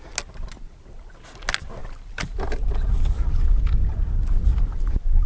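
Low rumble of wind and small waves slapping against the hull of a fishing boat, with several sharp clicks and taps scattered through it.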